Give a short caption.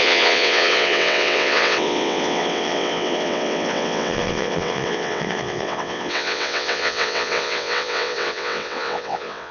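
Electric chop saw running, its blade cutting into a fully charged LiPo battery with a loud grinding rasp.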